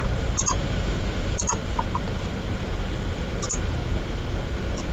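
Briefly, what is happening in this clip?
Computer mouse buttons clicking, faint.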